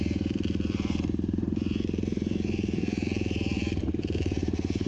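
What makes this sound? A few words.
motorcycle engine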